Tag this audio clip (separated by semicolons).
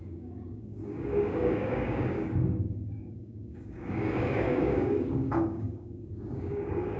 Close; Closing; Creak; Creaking; Creepy; Door; Dr; Gate; Horror; Household; Old; Open; Opening; Sci-fy; Squeak; Squeaking; Tardis; Who; Wood; Wooden